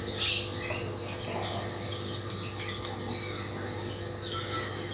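Steady low hum of aquarium pumps running, with a few faint high chirps: one about half a second in and another near the end.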